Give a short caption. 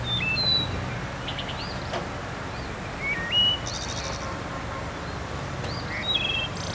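Birds chirping in short, scattered calls.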